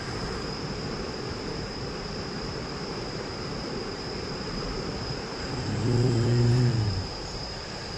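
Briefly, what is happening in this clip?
Insects singing one steady, unbroken high-pitched note, over a faint even hiss.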